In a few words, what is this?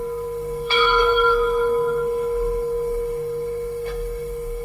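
church bell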